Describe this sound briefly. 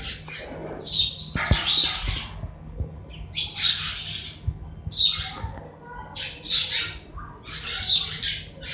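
House sparrows chirping.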